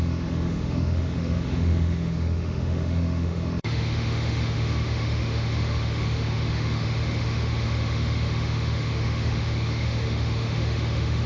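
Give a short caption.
Cessna Hawk XP's six-cylinder piston engine and propeller heard from inside the cabin, a steady loud drone.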